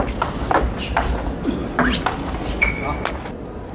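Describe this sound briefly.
Table tennis ball clicking off rubber bats and the table in quick doubles rallies, in runs of rapid strokes broken by short pauses between points. A few short high squeaks of players' shoes on the court floor come between strokes.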